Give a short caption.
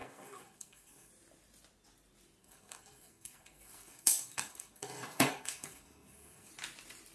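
Packaging being handled and crinkled.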